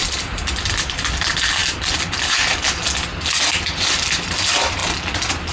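Foil wrapper of a 2018 Panini Select football card pack crinkling and being torn open by hand. It comes as a series of short crackly rustles and rips, the loudest a little past halfway.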